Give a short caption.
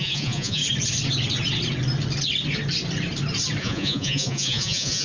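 A flock of budgerigars chattering: many short, overlapping high chirps and warbles without a break, over a steady low hum.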